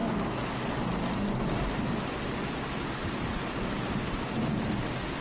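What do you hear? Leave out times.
Heavy rain falling steadily, with rolling thunder rumbling low in waves that swell and fade several times.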